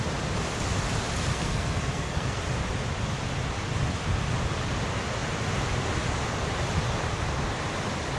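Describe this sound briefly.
Steady wash of sea surf and wind on a rocky shore: an even hiss over a heavier low rumble, with no distinct events.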